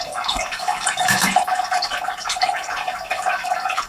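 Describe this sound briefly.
A cat urinating into the water of a toilet bowl.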